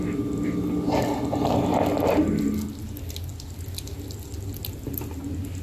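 A metal spoon stirring soft potato pasta clumps in a colander, faint and squishy for the first few seconds, then only scattered light clicks.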